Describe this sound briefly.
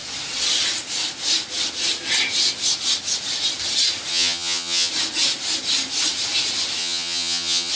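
Whiteboard being wiped clean.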